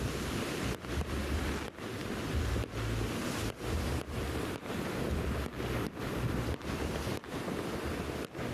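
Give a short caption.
A fireworks display going off in quick succession, a dense run of bursts and crackle, under heavy wind buffeting on the microphone.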